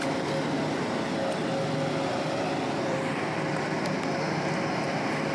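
Street traffic noise: a steady engine hum under a constant wash of road noise, with a few faint ticks.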